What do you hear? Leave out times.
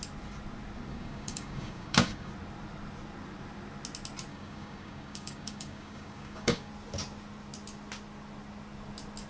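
Computer mouse clicking, scattered single and quick double clicks.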